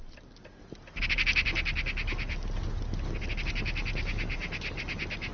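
An animal's rapid trilling call, heard twice, each trill lasting a second or two, over a low steady background rumble.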